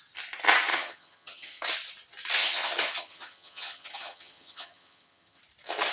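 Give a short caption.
Clear plastic wrapping crinkling and crackling in irregular bursts as it is pulled off a bottle.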